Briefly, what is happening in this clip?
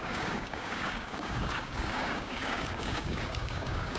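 Wind buffeting the microphone over electric mountain bike tyres crunching along a snowy trail, with the bike rattling.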